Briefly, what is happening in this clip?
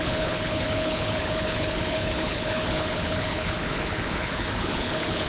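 Paddlewheel aerators running: a steady motor drone with a thin whine over the constant rush of churned, splashing water.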